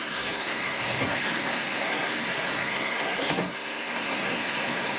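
Electric drain-cleaning machine running steadily, its motor turning the cable through a drain line clogged with grease, with a brief knock about three and a half seconds in.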